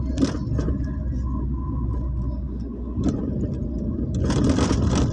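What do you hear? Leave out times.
Steady low rumble of a car's engine and tyres heard from inside the cabin while driving slowly.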